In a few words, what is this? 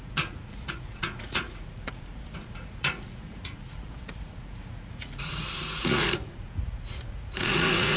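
drill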